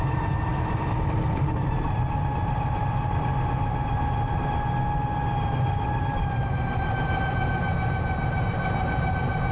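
Vectrix VX-1 electric maxi-scooter's straight-cut reduction gear whining, its pitch sinking slowly as the bike slows, over a steady low rumble of road and wind noise.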